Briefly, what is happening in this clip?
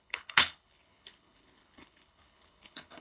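Small metal parts of a cast-iron Stanley 75 bullnose plane are handled and taken apart by hand. Scattered clicks, clinks and knocks come from the screw, washer and lever cap being worked loose with a screwdriver and set down on a wooden table.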